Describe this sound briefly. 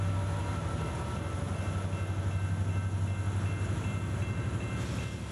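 Freight train passing close by.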